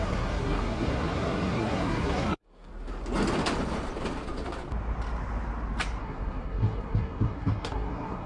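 Busy market-street ambience: a steady low rumble and hubbub that cuts off abruptly about two seconds in, then starts again with scattered clinks and knocks.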